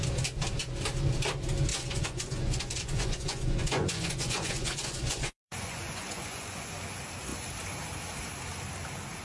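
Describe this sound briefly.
Violent storm of wind-driven rain and hail.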